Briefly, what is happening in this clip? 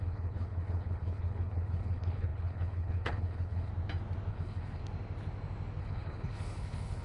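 Large vessel's engine running with a steady, deep hum, heard from the deck.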